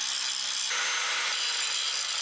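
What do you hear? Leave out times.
Handheld angle grinder with an abrasive disc grinding down a steel bracket, a steady high hiss of disc on metal.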